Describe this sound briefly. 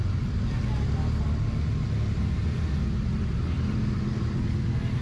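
Motorcycle engines running at low speed, heard from the rider's helmet.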